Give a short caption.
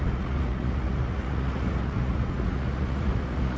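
Wind rushing over the onboard camera of a flying radio-controlled plane.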